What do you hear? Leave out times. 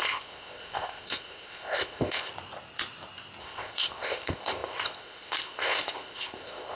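Close-miked chewing of a mouthful of rice and fish curry, with many irregular wet mouth clicks and smacks.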